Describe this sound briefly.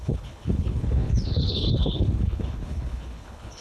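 Wind buffeting the microphone as a constant low rumble, with birds chirping.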